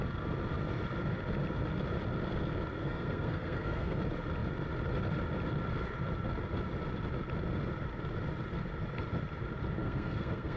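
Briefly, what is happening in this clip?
Motorcycle engine running at steady road speed, mixed with wind noise buffeting the microphone.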